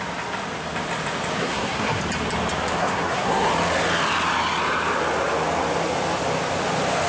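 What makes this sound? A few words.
bus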